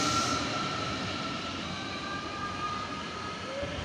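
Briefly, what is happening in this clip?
DB Regio class 463 electric multiple unit moving off and away along the track.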